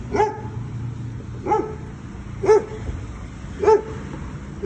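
A dog barking in single short barks, five of them at roughly one-second intervals.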